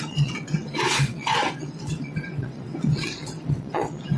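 A few sharp metallic clinks and knocks from a passenger train carriage: about a second in, again half a second later, and once more near the end, over a low steady hum.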